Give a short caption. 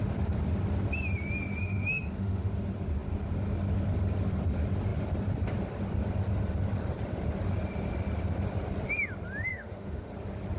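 A steady low hum runs throughout.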